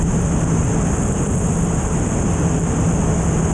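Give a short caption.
Single-engine propeller airplane in cruise, heard from a camera on its tail: a steady engine and propeller drone with a constant low hum under loud, even wind rush.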